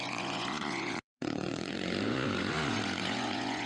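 Motocross bike engine running hard, its pitch dropping and climbing again several times as the throttle is rolled off and opened. The sound cuts out completely for a moment about a second in.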